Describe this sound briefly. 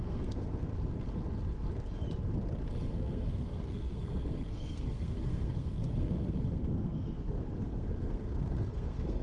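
Wind rushing over a GoPro's microphone on a moving road bike: a steady low rumble.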